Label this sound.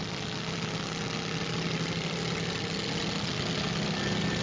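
lawn mower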